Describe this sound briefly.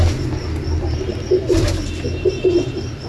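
Domestic pigeons cooing: a steady run of low, repeated coos throughout.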